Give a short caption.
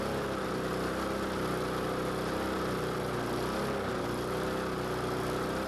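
Briggs & Stratton 3.75 HP single-cylinder four-stroke lawnmower engine running on straight paint thinner at a steady speed.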